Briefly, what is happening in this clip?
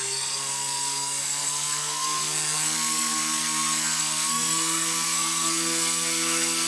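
A single brushless quadcopter motor with its propeller, driven by its ESC at about half throttle.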